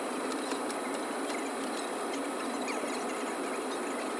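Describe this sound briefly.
Steady hissing cabin noise inside a parked Boeing 747, with faint crackling ticks scattered through it.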